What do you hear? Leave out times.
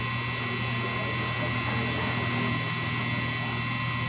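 Steady electrical hum with a high-pitched whine over it, unchanging throughout, with faint voices in the background.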